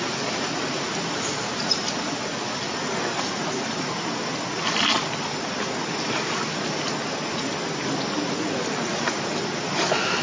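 Steady high-pitched insect drone, one unbroken tone, over soft outdoor hiss, with a single short click about four and a half seconds in.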